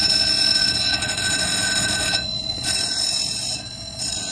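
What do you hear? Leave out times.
Railway level-crossing warning bell ringing continuously, warning of an approaching train while the crossing barriers lower.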